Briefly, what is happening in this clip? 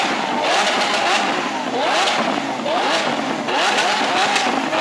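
Lamborghini Aventador V12 engines revved hard in rapid repeated throttle blips, each a short rising whine, with sharp cracks between the revs.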